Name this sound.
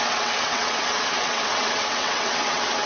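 combine harvester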